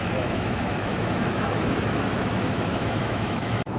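Steady city street traffic noise, an even wash of passing vehicles, broken by a brief sudden dropout near the end.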